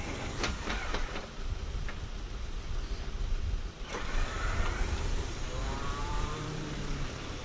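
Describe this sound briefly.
Four-wheel-drive vehicle's engine running, with a steady low rumble and several sharp knocks or clicks.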